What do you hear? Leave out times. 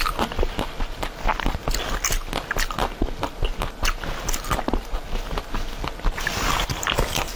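Crunching and chewing of frozen basil-seed ice.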